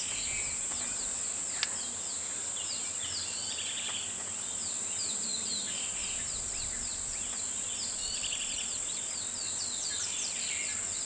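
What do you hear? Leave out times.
A steady, high insect buzz runs throughout.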